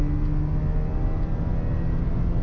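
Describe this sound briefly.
Mazda RX-8's twin-rotor Renesis rotary engine running under light throttle, heard from inside the cabin. Its hum rises slowly in pitch as the car gathers speed, over steady tyre and road noise.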